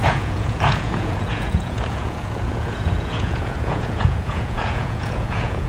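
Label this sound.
horse hooves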